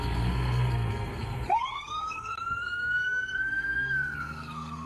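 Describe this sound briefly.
Fire engine siren in a slow wail.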